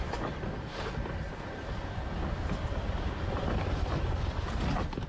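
Off-road motorbike engine running at low speed as the bike approaches, mixed with wind rumbling on the microphone.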